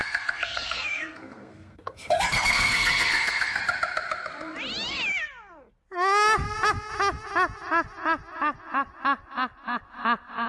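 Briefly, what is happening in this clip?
Cat yowling: two long wailing yowls with sliding pitch.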